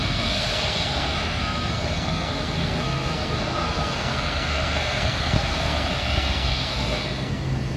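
Pacific National freight train's diesel locomotives running with a steady drone as the train moves away down the line; the higher part of the noise drops off near the end.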